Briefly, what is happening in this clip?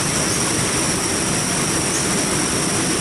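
Jungle ambience: a steady chorus of insects buzzing high and unbroken over the even rush of water in river shallows.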